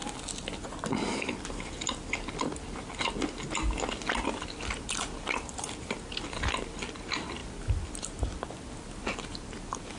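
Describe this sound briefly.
Close-miked eating: biting into and chewing an open sandwich of bread topped with red caviar, a continual run of small sharp wet clicks and smacks.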